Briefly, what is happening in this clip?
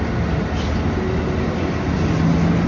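Amtrak Amfleet passenger coaches rolling slowly past on the rails: a steady wheel-and-rail rumble, with a thin steady high tone over it and a few faint clicks.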